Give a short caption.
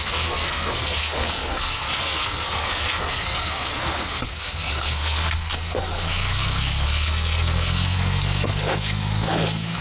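A steady spraying hiss.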